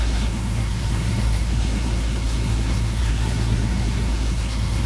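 Steady low electrical hum made of several constant tones, over an even background hiss. This is the noise floor of an old film soundtrack between narration lines.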